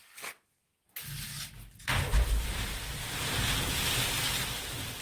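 A heavy object dropped down a flooded mine shaft: a rumble as it starts falling, then, about two seconds in, a big splash into the water some 80 feet below, followed by a long echoing wash of churning water that fades slowly.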